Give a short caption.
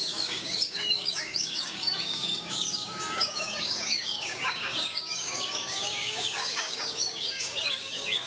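Several caged oriental magpie-robins singing at once: a dense, unbroken tangle of overlapping quick whistles, trills and chirps.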